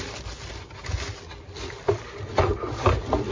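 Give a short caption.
Unboxing handling noise: a cardboard box and molded pulp packing inserts scraping and knocking on a countertop, with crinkling of the plastic bag wrapped around an electric griddle. The knocks and rustles come irregularly.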